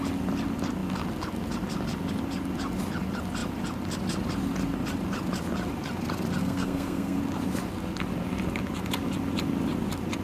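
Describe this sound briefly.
A nursing mother cat purring steadily, the purr swelling and easing with each breath, with faint soft clicks over it.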